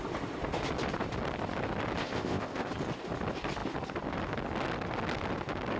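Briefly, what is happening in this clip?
Indian Railways express train running at speed, heard from the open door of a coach: wheels clattering over the rails.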